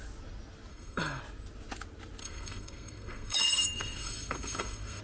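Small metal parts clattering: one sharp, ringing metallic clatter about three and a half seconds in, with a few lighter clicks, over a steady low hum.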